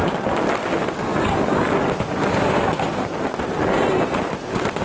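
Fireworks display: aerial shells bursting in a rapid, continuous string of booms and crackles.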